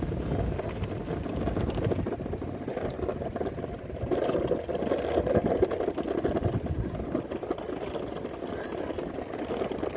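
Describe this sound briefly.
Surfskate wheels rolling over pavement: a steady rolling noise that swells now and then.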